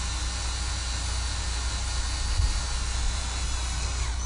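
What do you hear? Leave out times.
Power drill boring a hole through a house wall for a satellite cable.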